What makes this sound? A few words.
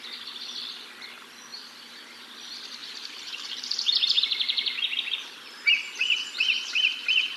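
songbird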